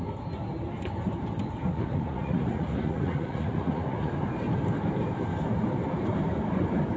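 Manila LRT Line 1 light-rail train running along its elevated track, heard from inside the car: a steady low rolling noise of wheels on rail, with a few faint clicks about a second in.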